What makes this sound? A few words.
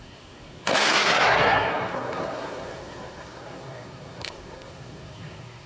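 revolver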